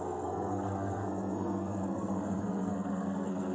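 Small propeller airplane's engine droning steadily overhead, its hum growing stronger a little under half a second in.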